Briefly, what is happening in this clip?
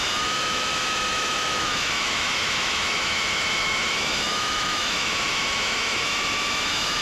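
Blade 120 SR micro RC helicopter's electric motor and rotor, heard from a camera mounted on the helicopter.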